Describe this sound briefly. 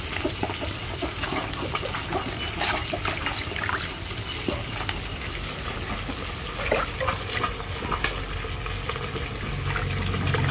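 Water sloshing and trickling in a metal basin, with scattered sharp clicks and knocks from handling.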